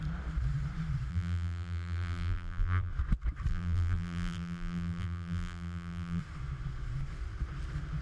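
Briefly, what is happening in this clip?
Wind on the action camera and water rushing under a board towed at speed, over the steady drone of the tow boat's engine.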